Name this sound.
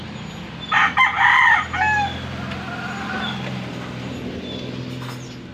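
rooster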